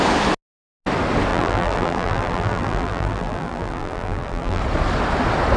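Shallow ocean surf washing and lapping, with wind buffeting the microphone in a low rumble. The sound drops out completely for about half a second about half a second in, then the water and wind carry on a little quieter.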